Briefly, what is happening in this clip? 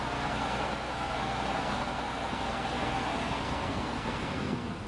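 Mack E6 11-litre inline-six turbo diesel of a 1989 Mack RB688S dump truck running at a steady speed while the PTO-driven hoist raises the dump bed.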